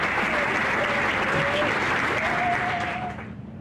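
Audience applauding, with some voices over it; the applause dies away about three seconds in.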